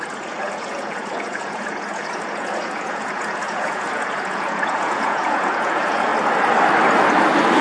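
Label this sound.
ambient noise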